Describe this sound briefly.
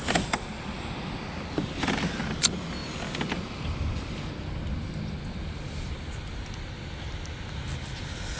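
Wind buffeting the camera microphone: a steady low rumble.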